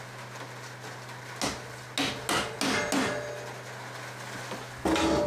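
A quick run of five sharp knocks, like taps from a hammer or mallet, over a steady low hum. About four and a half seconds in comes a louder bang, followed by a steady ringing tone.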